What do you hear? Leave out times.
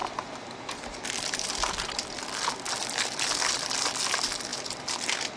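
Clear plastic cellophane packaging crinkling and crackling as it is handled and crumpled, in a dense run of small crackles.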